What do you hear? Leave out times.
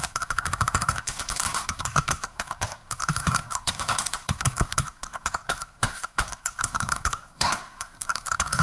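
Fast, continuous typing on a computer keyboard: a dense stream of key clicks, broken by a few short pauses.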